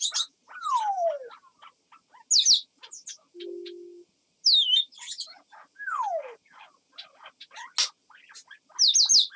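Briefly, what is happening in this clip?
African grey parrot calling: a string of falling whistled glides, short high squeaks and whistles, and sharp clicks. These are the crow-like special sounds the bird imitates.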